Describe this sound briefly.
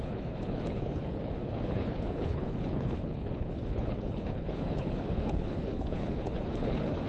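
Steady wind rumble buffeting the microphone of a camera carried by a rider on a horse moving at speed, with scattered faint ticks through it.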